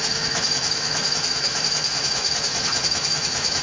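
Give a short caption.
QUAD electrodynamic shaker running a swept-sine vibration test on a spacecraft structural model: a steady, loud mechanical noise with a constant high whine.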